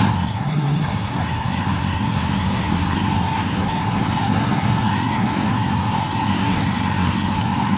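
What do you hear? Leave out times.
Propane-fuelled engine of an old mini plow truck idling steadily just after being started.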